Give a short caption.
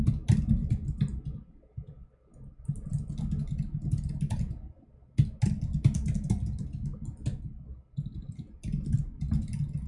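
Typing on a computer keyboard: runs of rapid key clicks broken by several short pauses.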